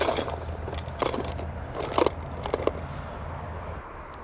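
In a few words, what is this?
tackle box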